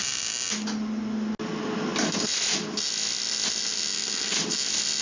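Wire-feed welder arc crackling as a bracket is welded to a steel frame tube: two short tack welds, then a continuous bead from about halfway in, with a steady hum in the pauses.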